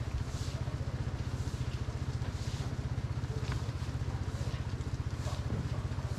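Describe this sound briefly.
An engine idling steadily with a fast, even low pulse, with rain hissing over it.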